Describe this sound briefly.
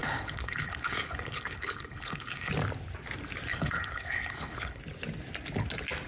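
Wet squelching and sticky peeling of raw chicken meat and skin as fingers work them loose from the carcass, with irregular small clicks and smacks.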